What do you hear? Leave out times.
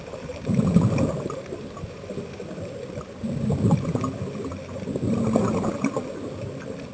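Scuba diver breathing through a regulator underwater.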